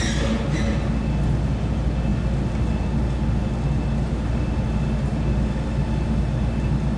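Steady low background hum, with two short hisses about half a second in.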